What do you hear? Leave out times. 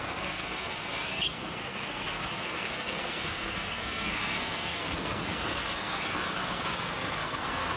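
Steady road traffic noise: car and motorcycle engines and tyres on a busy street, heard while moving along the road.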